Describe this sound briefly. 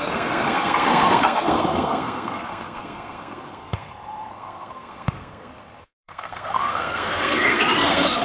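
Electric motors of remote-control trucks whining and rising in pitch as they accelerate, several times over, with the crunch of tyres on gravel. The sound cuts off suddenly a few times between takes.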